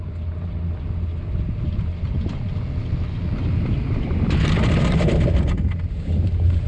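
Tram running with a steady low rumble, wind buffeting the microphone. About two-thirds of the way through, a louder stretch of clattering and hiss lasts a little over a second.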